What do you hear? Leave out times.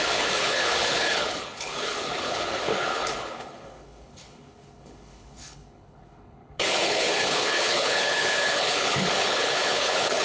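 Handheld hair dryer blowing steadily, a rush of air with a thin high whine.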